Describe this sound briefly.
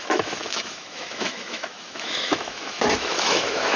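Scattered clicks, knocks and rustling from someone rummaging inside a parked car's cabin.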